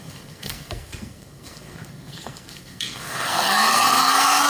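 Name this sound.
heat gun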